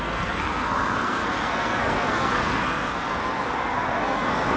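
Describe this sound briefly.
Road traffic.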